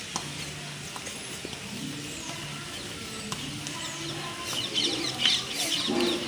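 Chalk scratching on a blackboard as a word is written, in short strokes that come most thickly in the second half.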